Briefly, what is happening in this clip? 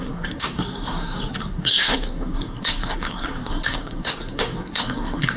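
A person chewing and biting food close to the microphone: irregular wet mouth smacks and crunches.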